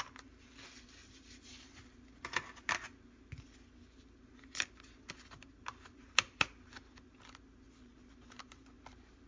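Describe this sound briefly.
Plastic food-storage containers and a snap-lock lid being handled: scattered sharp clicks and knocks of plastic as the rims are wiped and the lid pressed on and clipped shut, over a steady low hum.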